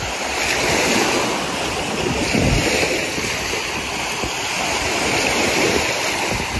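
Sea waves breaking and washing up the beach, swelling and easing every few seconds, with wind buffeting the microphone, hardest about two seconds in.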